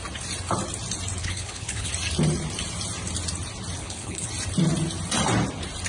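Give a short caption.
Kitchen tap running into a stainless steel sink as peeled green papaya is rinsed under the stream.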